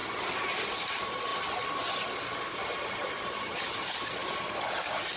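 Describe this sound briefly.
Fire hose jetting water onto a burning barn, a steady rushing noise with an engine running under it and a thin steady high whine.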